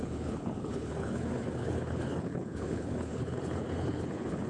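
Motor scooter riding along: a steady engine drone mixed with wind rumble on the helmet-mounted microphone.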